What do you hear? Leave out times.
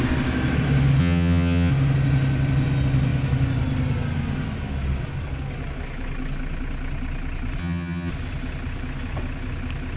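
Mercedes-Benz Citaro city bus's rear engine running with the bus standing still.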